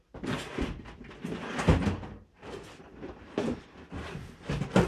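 Someone rummaging through a wardrobe and the clothes in it: a run of irregular knocks, bangs and rustles, loudest about one and a half seconds in and again near the end.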